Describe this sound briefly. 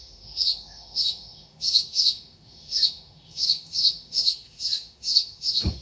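A bird chirping.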